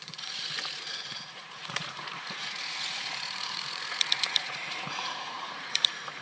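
Mountain bike rolling along a dirt trail: steady tyre and wind hiss, with the bike's chain and parts rattling in sharp clicks over bumps, a quick run of them a little past halfway and a pair near the end.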